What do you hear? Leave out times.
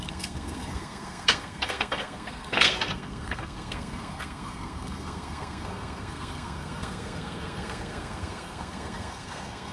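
Steady low rumble of wind on the microphone mixed with distant construction machinery, with a faint steady hum.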